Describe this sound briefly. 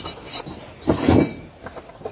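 Cloth rubbing polishing compound onto the painted fount of a Coleman single-mantle lantern, quick rapid strokes, faint.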